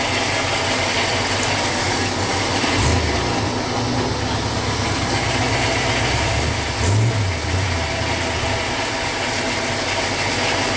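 Truck engine idling during a winch recovery of a high-centered Land Cruiser stuck in a water-filled hole, with a deeper rumble from about two and a half to eight and a half seconds in as the stuck truck is pulled backward.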